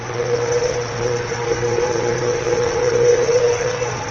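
Steady low hum and hiss, with a faint steady humming tone that sets in about half a second in and fades out near the end.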